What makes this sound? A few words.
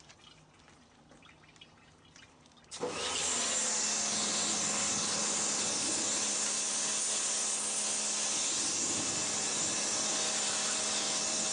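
pressure washer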